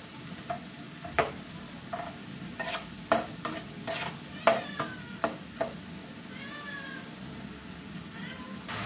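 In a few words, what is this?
frying food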